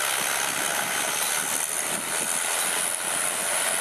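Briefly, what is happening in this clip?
Case IH 956 XL tractor's diesel engine running steadily under load as it pulls a reversible plough through heavy mud, with a steady high whine over the engine noise.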